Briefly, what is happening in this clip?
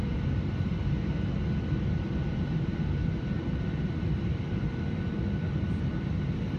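Steady cabin noise inside a Boeing 737-800 in flight: a low rush of airflow and the hum of its CFM56-7B turbofan engines, with a few faint steady whining tones over it.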